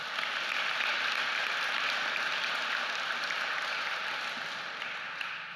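Audience applauding in a gymnasium, starting all at once and slowly dying away.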